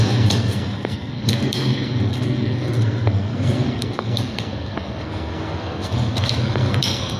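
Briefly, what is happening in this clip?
Handbag being rummaged through: sharp clicks and clinks of its metal clasp and hardware, with a paper leaflet rustling, over a steady low hum.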